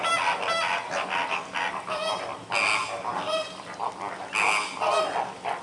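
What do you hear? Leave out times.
A flock of flamingos calling: a dense, continuous chatter of many overlapping calls.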